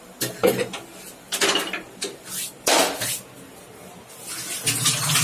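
Kitchen utensils knocking and clattering on the stove counter in a few separate sharp knocks, the loudest about two and a half seconds in. Near the end, a tap starts running.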